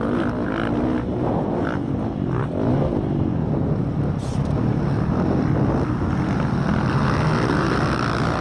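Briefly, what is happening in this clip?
Motocross bike's engine heard close up from the bike itself, revving up and falling off again and again as the rider works the throttle and gears at race pace.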